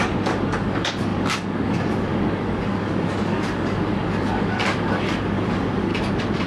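Plastic kit parts clicking and rattling as a hand rummages through them in a cardboard box, a few sharp clicks standing out over a steady background hiss. A short pitched sound comes near the end.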